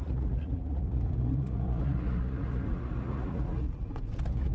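Turbocharged 657cc three-cylinder engine of a Suzuki Cappuccino kei car under throttle. It revs up between about one and two seconds in, holds there, then eases off near the end.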